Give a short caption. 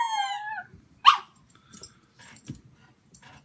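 A pug howling along with a squeezed rubber squeaky toy.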